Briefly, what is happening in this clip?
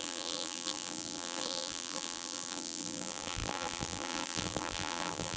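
CNC router spindle running with a steady whine while a small cutter machines a row of round holes into a part clamped over the edge of the bed.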